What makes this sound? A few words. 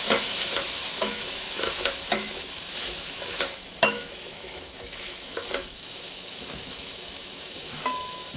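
frying food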